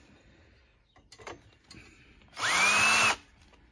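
Power drill driving a screw into a stool leg through its metal base ring: one short burst of about a second, the motor's whine rising as it spins up, then stopping.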